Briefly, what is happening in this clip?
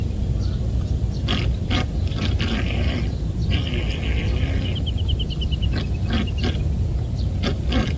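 Outdoor birds calling.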